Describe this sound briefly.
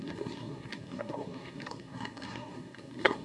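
Hands squeezing and kneading thick soap lather around a wet bar of soap: wet squishing with many small crackles of popping foam.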